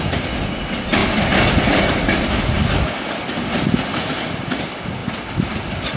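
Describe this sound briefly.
Passenger coaches being hauled slowly through the station by a shunting locomotive, the wheels clicking and knocking over rail joints and points, with faint wheel squeal. The rumble gradually fades as the rake moves away.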